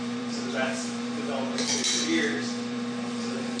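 Steady electrical hum, with soft puffing and mouth sounds as a man draws on a tobacco pipe, and a couple of sharp clicks about two seconds in.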